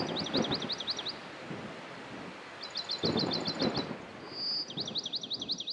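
A songbird singing three phrases, each a short held whistle or a rapid run of chirps, over a steady background noise with low rumbles.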